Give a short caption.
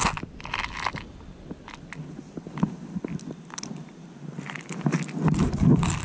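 Dry leaf litter crunching and rustling close by as someone shifts about on it, in short bursts.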